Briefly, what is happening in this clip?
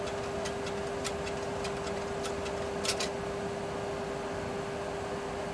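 Steady cockpit background of a Boeing 737 Classic flight simulator: a constant hum over an even rush of air noise. About half a dozen sharp, isolated clicks come through it from the pilots working switches and knobs on the panel.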